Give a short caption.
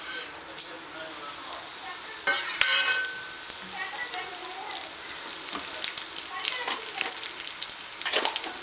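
Mustard seeds, urad dal and dried red chillies sizzling in hot oil in an aluminium kadai during a South Indian tempering, with many scattered sharp crackles over a steady sizzle.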